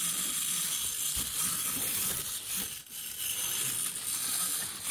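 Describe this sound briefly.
Clockwork motor of a 1938 Biller Auto Union tin toy race car whirring as its wound spring runs down, with a metallic rattle.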